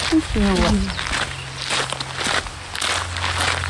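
Footsteps on a dry dirt trail, a scatter of irregular steps, with a faint voice briefly in the first second.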